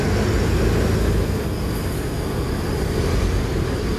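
Mercedes-Benz OH 1526 coach's diesel engine running as the coach drives slowly past, a steady low rumble with tyre noise.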